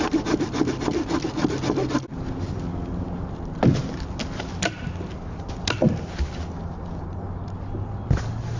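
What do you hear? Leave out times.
Swiss Army knife saw blade sawing through a cherry-wood branch in rhythmic back-and-forth strokes.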